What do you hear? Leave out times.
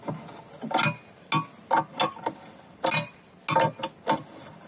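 Open-end steel spanner clicking and clinking on a hex nut as it is lifted off and re-set stroke by stroke, tightening a bolt into a steel plate.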